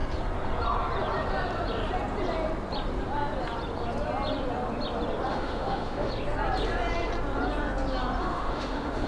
Sé e São Pedro, Evora, Portugal - Templo de Diana
Acoustic surroundings of Templo Diana, June 2006, AKG MS setup, Canford preamp, microtrack 2496